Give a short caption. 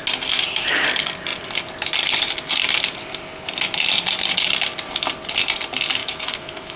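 Metal bead chain clicking and rattling against a clear plastic bottle as it is fed down through the neck, many quick light clicks in uneven clusters with short pauses.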